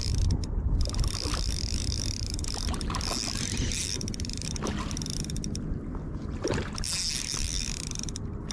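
Spinning reel being cranked to bring in a hooked trout, its gears ticking under steady wind rumble on the microphone.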